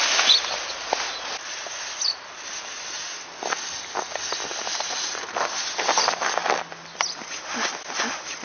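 Crunching and scraping in snow: a long-handled snow shovel pushing snow along a path, with footsteps in the snow, in irregular strokes.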